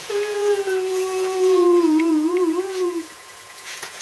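A person humming one long note, held at a nearly steady pitch for about three seconds and wavering near the end.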